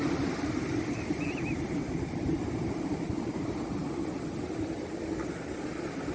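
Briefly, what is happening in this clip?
Sea waves breaking and washing up the sand in a steady surf noise, with wind noise on the microphone.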